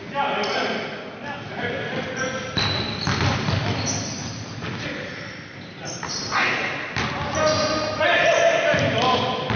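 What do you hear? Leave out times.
Basketball game in a gymnasium: a basketball bouncing on the hardwood floor among many sharp knocks, with players' voices calling out indistinctly, echoing in the large hall.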